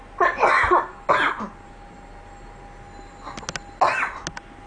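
A person coughing in short, loud bursts: two coughs close together about half a second in and again just after, then another cough about four seconds in.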